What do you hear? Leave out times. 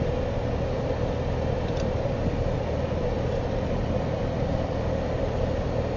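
Steady engine and road noise heard from inside a moving car's cabin, with a few faint clicks.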